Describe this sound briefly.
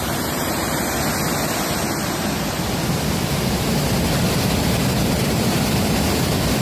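Silver Waterfall, a tall mountain waterfall, rushing heavily down over rock in a steady, dense wash of water noise.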